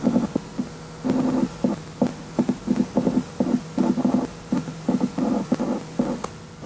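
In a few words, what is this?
pen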